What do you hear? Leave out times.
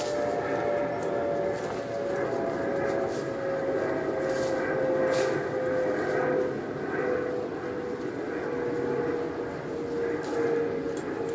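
A steady machine-like hum that slowly sinks in pitch, with faint scattered clicks and taps.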